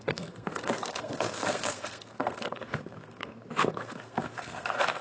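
Plastic shrink wrap being torn and crumpled off a sealed hockey card box: an irregular run of crinkling and crackling.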